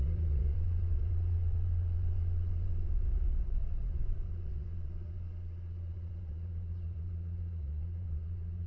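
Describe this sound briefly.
Toyota 86's 2.0-litre flat-four idling through a TRUST GReddy Comfort Sports GT-S Ver.1 aftermarket exhaust.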